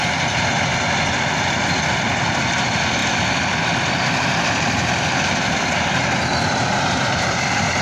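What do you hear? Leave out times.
Combine harvester running as it cuts ripe paddy, a steady machine drone that grows gradually louder as the harvester comes closer.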